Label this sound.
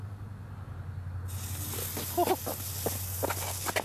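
firecracker fuse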